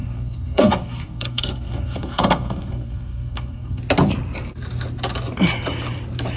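Four sharp metal knocks, about a second and a half apart, each with a short ring, over a low steady hum: metal parts being struck or handled while old rusty leaf springs are worked on.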